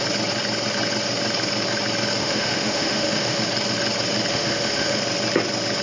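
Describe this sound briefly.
Stuart S50 model steam engine running very fast on compressed air, a steady mechanical running sound.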